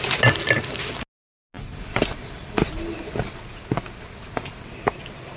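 Footsteps on a rocky trail strewn with dry leaves: scattered light clicks and crunches, broken by a brief dead-silent gap about a second in.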